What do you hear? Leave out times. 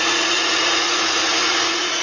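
Bee vacuum running steadily, a motor hum with a constant pitch and a few brief dips in loudness, as its PVC nozzle sucks honey bees off their comb during a colony removal.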